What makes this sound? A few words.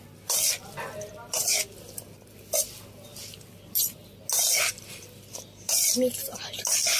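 spoon and bowl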